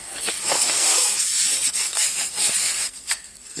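Rustling and scraping of a gloved hand working under a steel grate among dry pine needles, feeling for a magnetic geocache, with a short click near the end.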